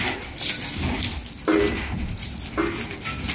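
Loose cardboard jigsaw puzzle pieces rattling and scraping as a hand sweeps them across and off the puzzle die's plate, in several short bursts.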